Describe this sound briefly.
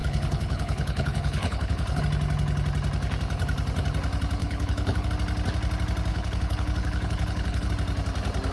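John Deere 440 crawler dozer's engine running steadily as the machine moves on its tracks.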